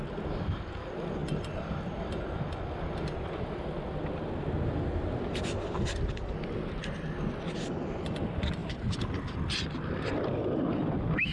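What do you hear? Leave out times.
Wind and road noise from a bicycle ride, with scattered clicks.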